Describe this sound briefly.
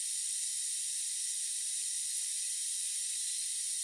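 Steady, even high-pitched hiss with nothing in the low range underneath.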